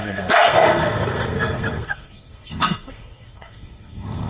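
A dog barking and snarling aggressively at its own reflection in a mirror, which it takes for a rival dog: sharp barks at the start, about half a second in and near three seconds, with rough snarling in between and a low sustained sound rising near the end.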